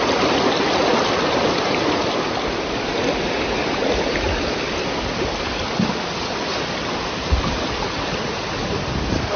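Shallow, rocky creek water rushing and bubbling steadily over stones, with two brief thumps about six and seven seconds in.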